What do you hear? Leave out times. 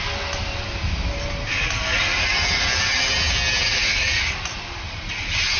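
Homemade spring rolling machine running.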